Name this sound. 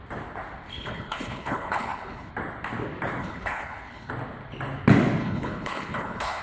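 table tennis ball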